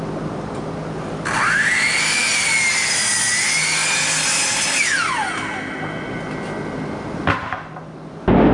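Sliding compound miter saw cutting a board: the motor whines up, the blade runs through the cut, then the whine falls away as the blade spins down. A single click follows, and a steady rush of noise starts suddenly near the end.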